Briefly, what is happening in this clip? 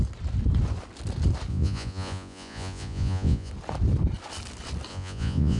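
Footsteps and shuffling on a pebble and shell beach, with gusts of wind rumbling on the microphone.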